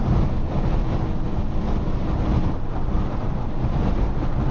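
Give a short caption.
Nissan GT-R R35's twin-turbo V6 droning steadily at highway cruising speed, heard inside the cabin over a dense rumble of road noise.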